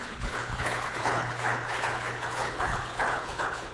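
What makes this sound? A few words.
applause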